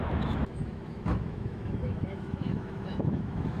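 A car's engine running close by, with wind and handling noise on a handheld camera's microphone and a few light knocks.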